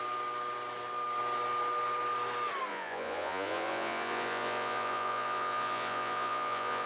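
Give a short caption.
Turbocharger on a home-built wood-fired turbo stove spinning at speed: a steady high whine of several tones.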